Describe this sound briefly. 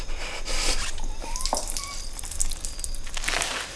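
Water dripping and trickling from a wet cloth being squeezed over a bucket: scattered plinking drops that thicken into short splashes.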